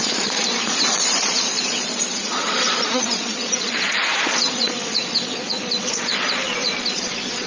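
Bees buzzing at flowers: a faint, thin, steady hum.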